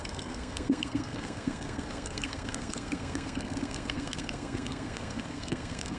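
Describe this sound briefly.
Underwater reef sound: many faint, scattered clicks and crackles over a low steady hum.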